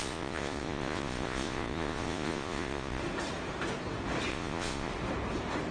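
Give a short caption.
New York City Subway train horn sounding two long blasts.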